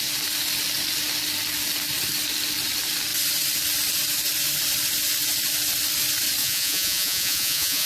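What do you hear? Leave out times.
Potato slices and broccoli sizzling in olive oil in a frying pan, a steady hiss that grows slightly louder.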